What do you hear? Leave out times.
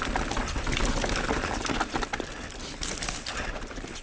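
YT Jeffsy 29 full-suspension mountain bike riding fast down a dirt singletrack: tyres on dirt, wind rushing over the camera microphone, and frequent knocks and rattles from the bike over bumps.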